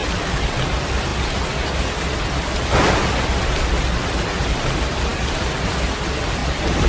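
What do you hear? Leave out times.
Heavy rain falling steadily.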